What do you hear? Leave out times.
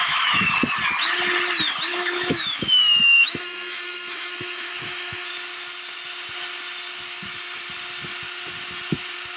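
Ryobi cordless drill spinning an Allen wrench in a deck bolt hole, grinding out wet, rotten balsa core from under the genoa track.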